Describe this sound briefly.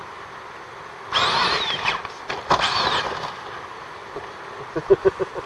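Traxxas Summit electric RC monster truck driving, its motor and gears whining in a steady high tone that wavers with speed.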